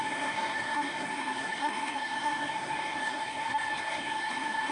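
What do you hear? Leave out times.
Electric fan running steadily with a constant whine, under faint scattered scraping and cracking of rotten transom wood being pried off by hand.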